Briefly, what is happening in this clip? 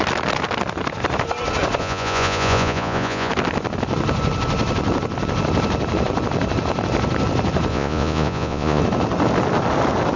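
Bell 47 helicopter in flight, its piston engine and two-blade main rotor running steadily, heard from inside the cabin as a loud, even drone with a fast beat and rushing air.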